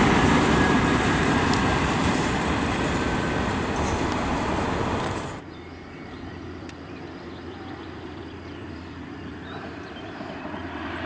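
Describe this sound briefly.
DB class 218 diesel-hydraulic locomotive moving at shunting speed close by.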